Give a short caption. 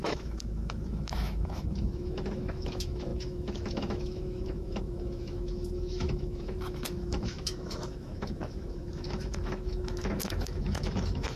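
Car cabin noise while driving over a bumpy sandy dirt track: a steady low rumble of engine and tyres, with frequent clicks, knocks and rattles as the car jolts over the ruts.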